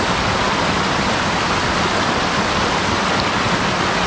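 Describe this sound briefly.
Steady rush of a small mountain stream, with water spilling over a low weir.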